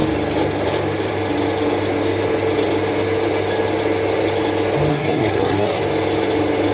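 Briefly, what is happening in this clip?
Metal lathe running steadily, turning a bar of D6 tool steel while the integral tsuba of a knife blank is contoured, with a constant machine hum and whine.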